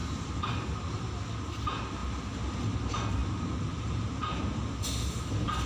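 Train running along the track: a steady low rumble with a wheel clack about every second and a quarter.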